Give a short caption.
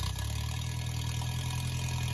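A single knock.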